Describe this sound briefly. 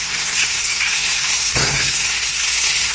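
Banana slices deep-frying in hot oil in a kadhai, a steady dense sizzle and crackle as the still-pale slices cook. A slotted spoon stirs them now and then.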